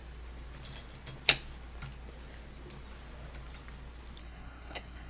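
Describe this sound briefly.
A few light clicks and taps of fingers and food on a plastic high-chair tray over a low steady hum.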